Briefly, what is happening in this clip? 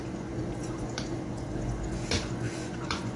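Close mukbang eating sounds: chewing and sucking in mouthfuls of spaghetti, with scattered sharp clicks of a metal fork against the frying pan.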